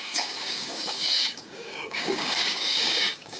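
Small dog biting at the air, its jaws snapping with a few sharp clicks and breathy huffs between.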